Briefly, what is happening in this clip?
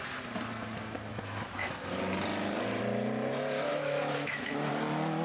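Opel Kadett C coupé's four-cylinder engine on a slalom run, revving up hard and dropping back again and again as it accelerates between the cones and lifts for the turns.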